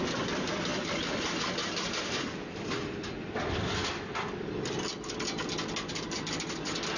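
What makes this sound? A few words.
fence machine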